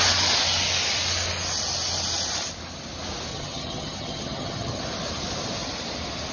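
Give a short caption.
Water flowing hard from a HEN bladed-pattern fire hose nozzle at 160 gpm and 50 psi.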